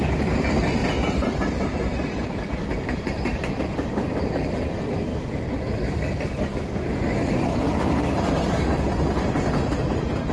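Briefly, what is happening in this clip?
A long freight train's cars rolling past close by, a steady loud noise of steel wheels on the rails that swells and eases as the cars go by.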